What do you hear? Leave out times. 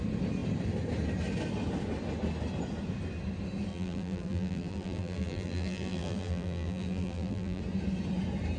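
Freight train of empty double-stack intermodal well cars rolling past, steel wheels clicking and clacking over the rail joints in a steady, loud rumble.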